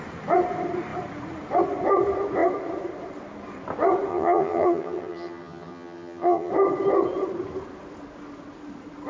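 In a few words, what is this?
dog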